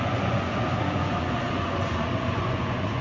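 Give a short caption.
Sydney Trains Tangara electric train braking to a stop at a covered platform: a steady low rumble with the motor whine falling slowly in pitch as it slows.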